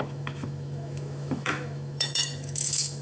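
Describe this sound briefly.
A plastic spatula knocking and scraping against a plastic mixing bowl as banana slices are turned in thick batter.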